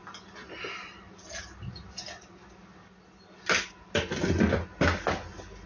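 Plastic clicks and knocks from a Tupperware pull-cord food chopper's lid being handled and fitted back on: faint light handling sounds at first, then a sharp click a little past the middle, followed by a quick run of smaller clicks.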